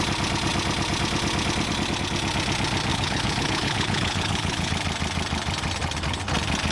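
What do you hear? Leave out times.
A trike's engine idling steadily with an even, rapid beat.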